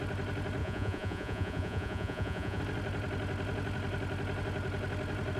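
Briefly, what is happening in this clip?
Kawasaki Ninja 400's parallel-twin engine on its stock exhaust, idling steadily.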